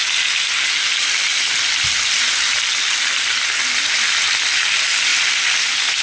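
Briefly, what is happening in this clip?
Seasoned chicken pieces sizzling steadily in hot oil in a nonstick frying pan, being browned on both sides.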